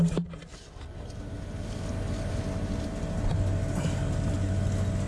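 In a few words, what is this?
motor hum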